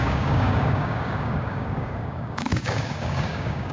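Aerial firework shells exploding: the rolling, echoing rumble of a shell burst dies away, then about two and a half seconds in a quick volley of several sharp bangs rings out and rumbles off.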